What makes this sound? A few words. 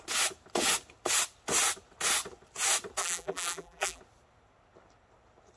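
broom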